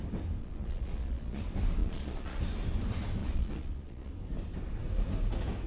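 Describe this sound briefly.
Passenger train running, heard from inside the carriage: a steady low rumble with irregular clatter from the wheels and carriage.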